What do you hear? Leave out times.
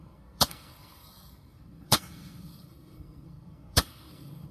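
Hand-held Feeria Roman candle firing its shots one after another.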